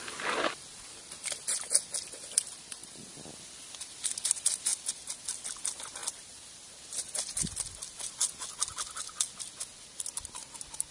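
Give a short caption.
Knife blade scraping the scales off a small chub.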